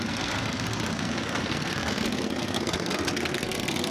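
A group of cruiser motorcycles riding past at low speed, many engines running together in a loud, steady mass.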